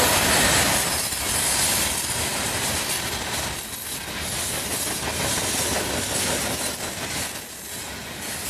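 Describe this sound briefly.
Loaded freight cars of a rock train rolling past close by: a steady rumble of steel wheels on rail with clattering wheel strikes.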